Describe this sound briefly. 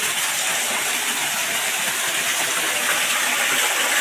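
Steady rushing and splashing of a small waterfall, water pouring over rock.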